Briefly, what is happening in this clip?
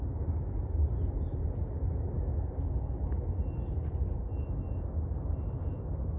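Outdoor ambience: a steady low rumble, with a small bird chirping several times.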